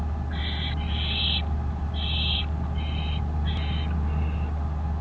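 Barn owl chicks giving their rasping, hissing begging calls (the 'snoring' food call), about seven short bursts spaced roughly half a second to a second apart, over a steady low electrical hum.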